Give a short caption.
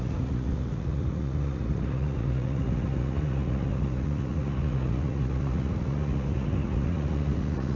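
Motorcycle engine running at a steady cruise, its hum holding one even pitch, with road and wind noise underneath.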